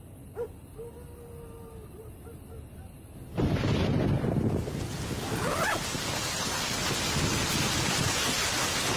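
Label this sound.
thunderstorm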